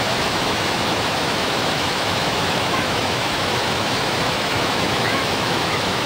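Steady rushing noise of a moving boat's churning wake and the wind blowing past at its stern.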